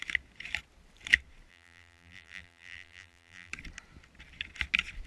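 Handling noise from a chest-mounted action camera while snowboarding through deep powder: irregular crackling, scraping clicks of snow and clothing against the camera over a low rumble, with sharp clicks about one and a half seconds in and about five seconds in.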